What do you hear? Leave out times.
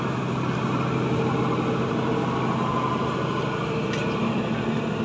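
Hartech HT150 150 kVA diesel generator set running steadily inside its soundproof canopy, a constant low engine hum.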